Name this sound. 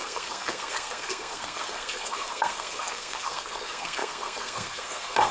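knocking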